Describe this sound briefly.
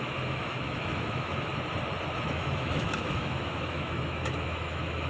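Car engine and tyre noise heard from inside the cabin while driving at a steady pace.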